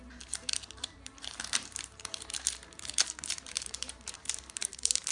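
Foil wrapper of a Pokémon booster pack crinkling and crackling as hands pull it open at the sealed top. The crackling starts about half a second in and goes on irregularly.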